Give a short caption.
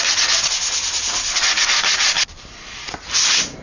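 Sandpaper scrubbing over a wooden panel in several short takes, with abrupt gaps between them.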